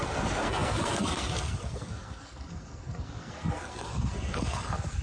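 Wind buffeting the microphone in gusts, with small waves lapping on a pebbly lakeshore.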